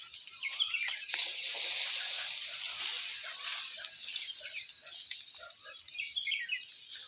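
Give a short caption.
Birds chirping and calling in the background.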